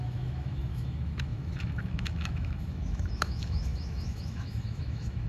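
Steady low background rumble, with a small bird giving a quick run of about eight short, high, falling chirps a little past the middle, and a few faint clicks.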